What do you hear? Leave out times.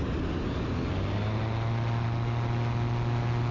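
Ultralight trike's engine and rear pusher propeller running in flight, under a steady rush of wind noise.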